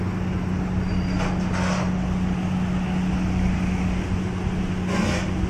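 Steady low mechanical hum with a constant tone, with two brief hisses, about one and a half seconds in and again about five seconds in.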